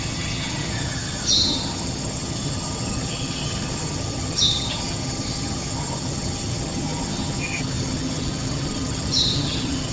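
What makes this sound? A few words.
bird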